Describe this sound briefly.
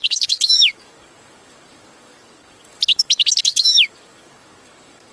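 European goldfinch singing.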